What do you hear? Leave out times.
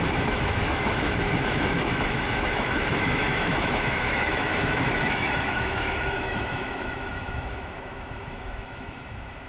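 Passenger coaches rolling past at speed, their wheels clattering over rail joints and points.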